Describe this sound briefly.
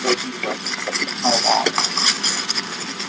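Handcuffs ratcheting shut.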